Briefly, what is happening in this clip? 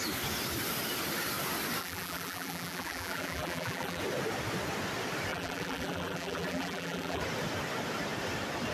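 Turbulent white water rushing and churning as it pours out of a concrete sluice outlet, a steady unbroken rush of water.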